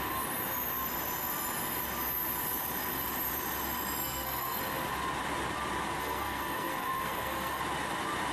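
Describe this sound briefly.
KiHa 47 diesel railcar pulling into the platform and coming to a stop with its diesel engine running. High-pitched wheel and brake squeal comes and goes as it slows.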